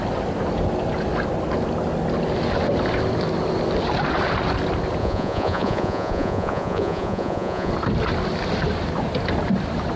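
Small fishing boat sitting on open water with a steady low hum, likely its bow-mounted electric trolling motor, under light wind. A few sharp small knocks come about three seconds in, around eight seconds and near the end.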